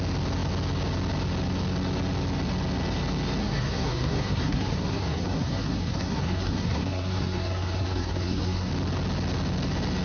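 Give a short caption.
Spartan SRT XD zero-turn mower's 33-horsepower Briggs & Stratton Vanguard V-twin engine running steadily while mowing.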